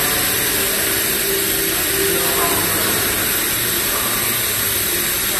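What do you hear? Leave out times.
Steady hum of a large industrial hall, with faint indistinct voices in the background.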